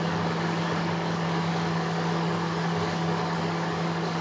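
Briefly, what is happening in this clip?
Fisher & Paykel AquaSmart top-load washing machine spinning its basket at a steady speed. Its direct-drive motor gives a steady low hum with no change in pitch.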